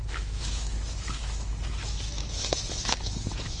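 Footsteps crunching and rustling through dry straw and stubble in an irregular walking rhythm, with a few sharper crackles a little before the end.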